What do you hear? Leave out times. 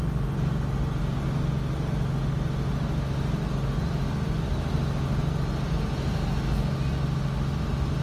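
Light aircraft's engine drone heard from inside the cockpit while moving along the runway: a loud, steady low hum that does not change.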